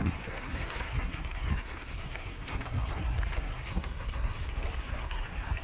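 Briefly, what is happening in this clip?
Wind rumbling on the microphone as a mountain bike descends a dirt trail, with knocks and rattles from the tyres and bike over rough ground.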